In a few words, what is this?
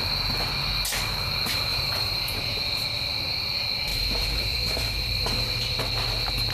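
background noise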